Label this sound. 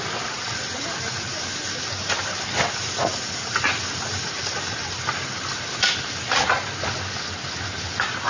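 knocks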